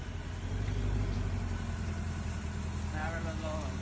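Lamborghini Urus twin-turbo V8 engine running at low speed as the SUV rolls up close, a steady low rumble that swells about half a second in.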